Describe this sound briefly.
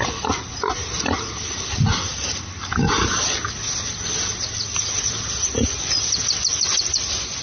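Pigs grunting close by while grazing.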